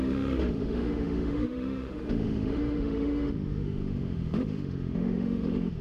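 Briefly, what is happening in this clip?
Dirt bike engine heard close up from the rider's own bike, its pitch rising and falling constantly with the throttle.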